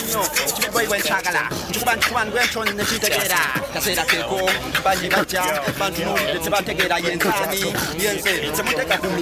…after a day of making recordings with members of the Breakdance Project Uganda and its founding director, Abraham ‘Abramz’ Tekya, I catch up with a group “relaxing” in freestyle “beat boxing”…
Kampala, Uganda, 26 July